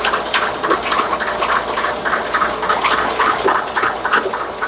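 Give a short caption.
Busy restaurant kitchen din: a continuous clamour with many small clicks and clatters, like trays and utensils being handled.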